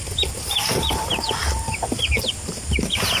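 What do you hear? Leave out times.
Young Rhode Island Red chicks, about five weeks old, peeping and clucking without pause, a steady stream of short high calls.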